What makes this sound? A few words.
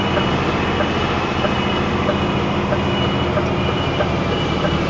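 reversing alarm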